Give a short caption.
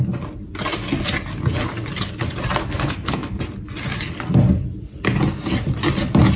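Balloon whisk beating thick cake batter in a stainless steel mixing bowl: a quick, irregular patter of strokes.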